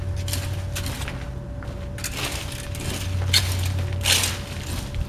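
A rake scraping and dragging debris across a wet driveway and bark mulch in short, irregular strokes, two of them sharper about three and a half and four and a half seconds in.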